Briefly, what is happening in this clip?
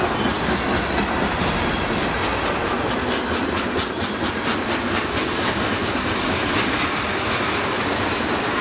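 CN freight train's covered hopper cars rolling past, a steady rumble and rush of wheels on rail with the clickety-clack of wheels over rail joints.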